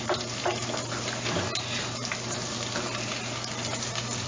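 Saucepan of rice in boiling water bubbling and hissing steadily, with small scattered ticks as a wooden spoon stirs the rice around the pan.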